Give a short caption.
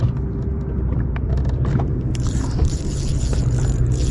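Electric trolling motor running with a steady low hum, over wind and small waves against the boat.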